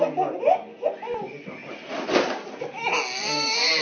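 Baby laughing and squealing, building to a loud, high-pitched squeal near the end.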